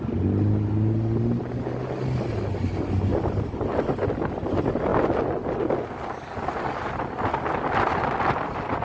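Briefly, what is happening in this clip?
Motorbike riding through town traffic.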